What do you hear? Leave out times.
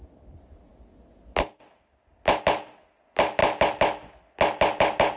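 Colt Government 1911-style .22 LR pistol (made by Walther) fired rapidly: about fourteen sharp shots in uneven strings.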